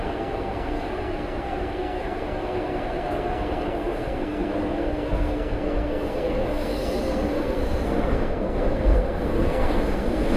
Xiaobitan Branch Line (Taipei Metro), Zoom H4n+ Soundman OKM II